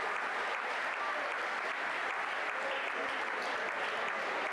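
Audience applauding, a dense patter of clapping with a few voices calling out over it.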